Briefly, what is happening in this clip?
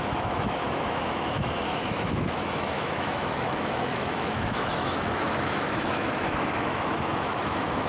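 Steady road traffic noise with vehicles passing, heard from a moving bicycle.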